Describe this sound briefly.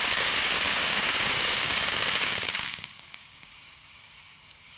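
Refiner's Fire consumer firework fountain spraying sparks with dense, loud crackling.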